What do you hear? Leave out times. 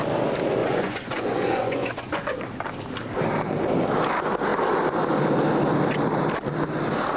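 Skateboard wheels rolling on concrete, a steady rolling noise.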